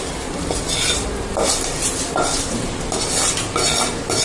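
Wooden spatula scraping fried spice tempering out of a kadhai, with several sharp taps of spatula on pan roughly once a second.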